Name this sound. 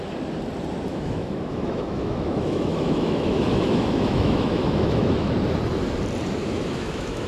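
ocean waves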